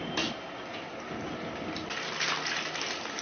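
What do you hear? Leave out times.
Beaten eggs sizzling in a hot iron wok while being stirred and scrambled with a metal slotted spoon.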